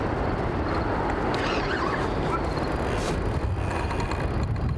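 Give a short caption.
Wind buffeting the microphone: a steady, loud, low rumble.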